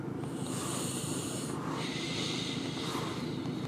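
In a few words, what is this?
breathing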